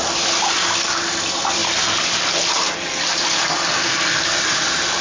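Water running from a handheld shower head and splashing onto a wet cat in a bathtub, with a brief louder splash a little past halfway.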